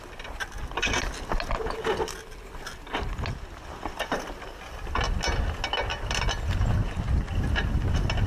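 Raleigh Ascent mountain bike rattling over a rough dirt track: irregular clicks and rattles from the chain, frame and freewheel, with a low rumble building near the end.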